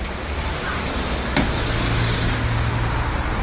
Walking beside the road, The sound of the crowd on the street, Traffic Sound, Unloading sound, Binaural recording, Zoom H6+ Soundman OKM II
Huangpu, Shanghai, China, 3 December 2013, ~18:00